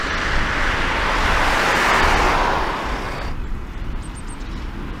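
Mercedes Sprinter 316 CDI pickup driving past, its tyre and engine noise swelling to the loudest point a little past one and a half seconds in, then cut off abruptly about three seconds in. Low wind rumble on the microphone runs underneath.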